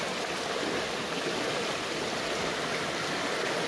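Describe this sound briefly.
Steady rush of a shallow creek.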